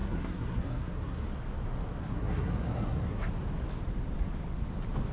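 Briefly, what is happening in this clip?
Sea surf washing on the shore, a steady rushing noise, with wind buffeting the microphone.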